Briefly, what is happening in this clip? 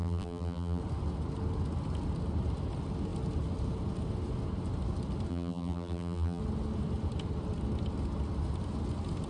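Steady low road noise of a car driving along a highway, heard from inside the cabin: tyre and engine rumble.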